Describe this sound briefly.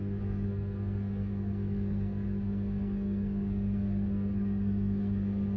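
Steady low mechanical hum, one low tone with its overtones.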